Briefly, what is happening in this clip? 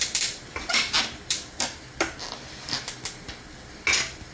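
Irregular metallic clicks, clinks and knocks of tire irons working against a dirt bike wheel rim and rim protectors as the tire bead is pried off.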